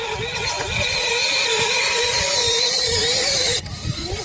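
A 1:12 scale RC crawler's electric motor and gearbox whining as it drives, the pitch wavering with the throttle and growing louder, then cutting off suddenly near the end.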